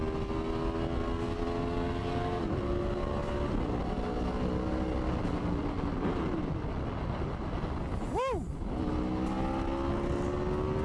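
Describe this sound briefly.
Aprilia RSV4 1100 Factory's V4 engine through an SC Project SC1-R exhaust, pulling hard through the gears with the pitch climbing and stepping down at each upshift, echoing in a tunnel.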